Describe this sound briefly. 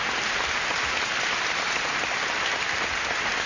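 An audience applauding steadily.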